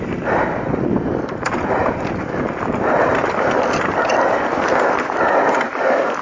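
Mountain biker breathing heavily from the effort of climbing, loud rhythmic breaths coming roughly every three-quarters of a second from about three seconds in. Underneath is the rumble of knobby tyres rolling over a dirt and rock trail.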